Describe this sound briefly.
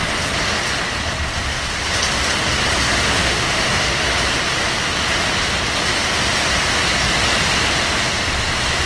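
Heavy rain falling steadily, an even rushing hiss.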